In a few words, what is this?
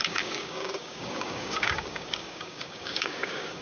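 snips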